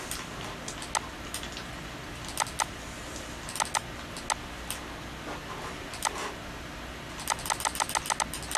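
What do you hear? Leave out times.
Computer mouse clicking.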